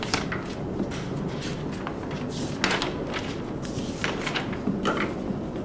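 Scattered soft rustles and light clicks of a person moving and handling things at a desk, irregular and brief, over a faint steady hiss.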